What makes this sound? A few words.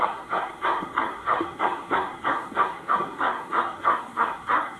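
model locomotive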